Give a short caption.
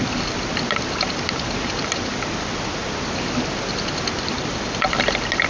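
Common blackbird bathing in a shallow bird bath, splashing water with its wings in a few short flurries.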